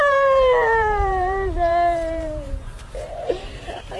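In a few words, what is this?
woman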